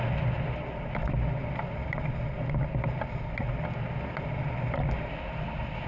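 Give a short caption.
BMW F650GS Dakar's single-cylinder engine running while the motorcycle rides a gravel track, with wind and road noise.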